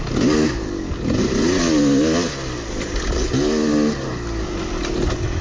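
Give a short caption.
Yamaha YZ250 two-stroke dirt bike ridden along a trail.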